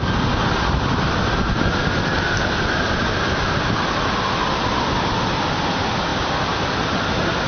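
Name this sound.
siren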